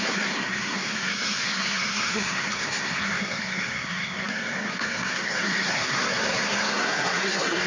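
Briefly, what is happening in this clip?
A vehicle engine idling steadily under a hiss of outdoor background noise.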